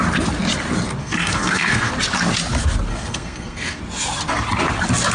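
An English bulldog and a small puppy playing, giving a run of short, irregular dog noises.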